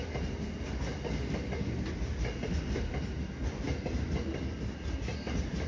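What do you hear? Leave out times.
Freight train of container wagons passing close by at speed: a loud, steady rumble of steel wheels on the rails that runs on without a break.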